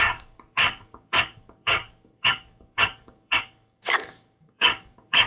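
Scratch-off instant lottery ticket being scratched in short repeated strokes, about two a second, around a dozen in all.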